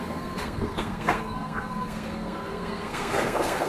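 A sailing yacht's engine drones steadily under the rush of water in rough, breaking waves, with a few sharp knocks in the first second and a half. A little after three seconds a louder surge of water washes past as a following wave goes by.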